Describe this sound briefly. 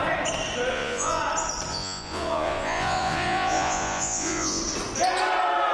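Sounds of an indoor basketball game: a ball bouncing on a wooden gym floor, with players' voices throughout.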